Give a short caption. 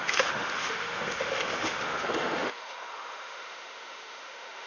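Choppy water slapping and splashing against a kayak hull.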